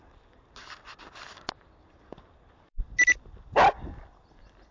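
A spaniel barks about three seconds in: two short sharp yelps, then one louder bark, with faint rustling before.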